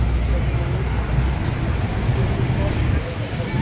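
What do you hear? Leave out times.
Busy street ambience: a steady low rumble of car and motor scooter traffic with people's voices in the background.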